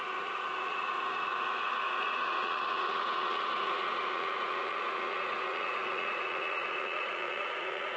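HO scale model diesel locomotives running along the track, with a steady whir of their electric motors and gearing and the rumble of wheels on the rails. It grows a little louder about one and a half to three and a half seconds in as the locomotives pass close.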